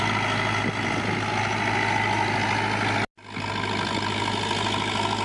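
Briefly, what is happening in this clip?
Zetor 7211 tractor's three-cylinder diesel engine running steadily.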